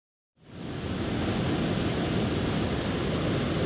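Silent for the first half second, then a steady outdoor rushing noise fades in and holds, heaviest in the low end.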